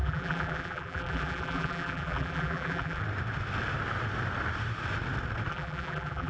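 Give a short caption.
Skydiving freefall wind rushing and buffeting across a helmet-mounted camera's microphone, loud and steady.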